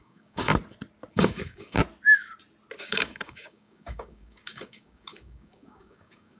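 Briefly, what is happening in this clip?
Handling noise of a phone held close to its microphone: about seven sharp knocks and taps from fingers gripping and tapping the phone, spread unevenly.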